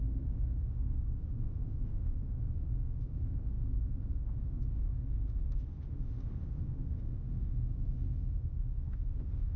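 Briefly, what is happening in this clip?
Car driving at low speed: a steady low rumble of road and engine noise.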